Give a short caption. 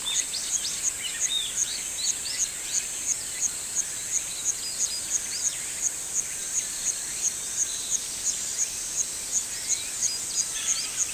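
Countryside dawn chorus in summer.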